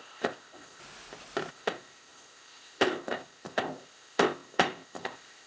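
Hands squeezing and kneading raw minced meat (ground meat mixed with egg and breadcrumbs) in a stainless steel bowl: a run of short, irregular squelches and slaps, roughly one every half second to a second.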